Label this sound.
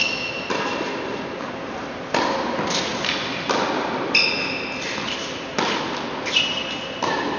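tennis ball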